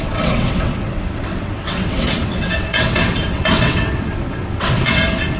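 Metal clinks and rattles from a wire birdcage, a handful at irregular intervals, as a rose-ringed parakeet climbs onto and into it.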